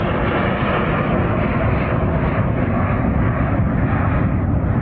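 Military jet aircraft flying past overhead, its engine noise a loud, steady roar.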